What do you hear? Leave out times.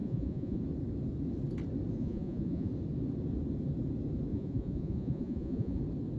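Steady low rumble of an Airbus A320's jet engines and rushing air, heard inside the passenger cabin as the airliner climbs.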